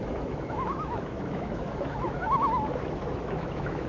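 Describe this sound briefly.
A cat meowing repeatedly.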